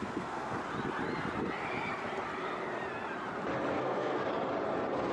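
Outdoor ambience with wind buffeting the microphone over the steady rumble of a B&M hyper roller coaster running on its track, with a few high chirps. The sound changes abruptly about three and a half seconds in and grows louder and steadier.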